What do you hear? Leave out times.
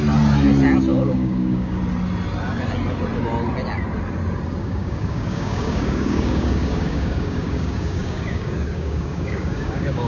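Turbocharged diesel engine of a Kubota L1-33 tractor running steadily, heard close up at the open engine bay.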